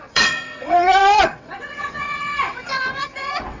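Loud shouting voices: a sudden yell about half a second in and a long rising shout around one second, followed by several shorter calls.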